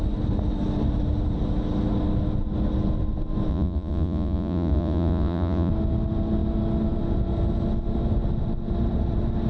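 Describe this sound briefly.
Motorcycle engine running at cruising speed.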